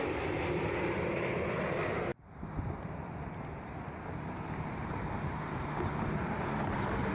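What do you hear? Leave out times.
A Boeing 787 jet airliner passing low on approach with its landing gear down.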